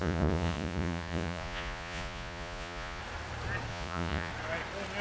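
Wind buffeting an outdoor microphone, with a thump about half a second in and a faint steady low hum under it for the rest.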